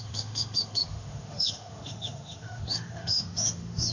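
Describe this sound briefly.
Baby chicks peeping.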